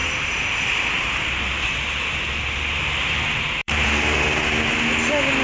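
Steady outdoor street noise with a low rumble, broken by a sudden cut about three and a half seconds in, after which voices are heard.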